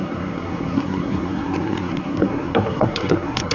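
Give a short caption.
A steady low mechanical hum runs throughout.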